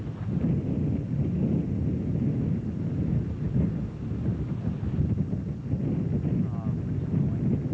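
Strong gusty wind buffeting the microphone: a low rumble that surges and dips.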